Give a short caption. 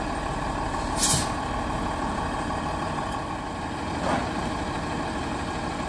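Peterbilt automated side-loader garbage truck running steadily as it pulls up and stops.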